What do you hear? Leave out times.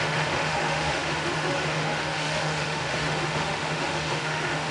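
Airbus A220-300 jet engines, two Pratt & Whitney PW1524G geared turbofans, at takeoff power: a steady loud jet noise with a low hum and a few held tones, slowly fading as the airliner lifts off and climbs away.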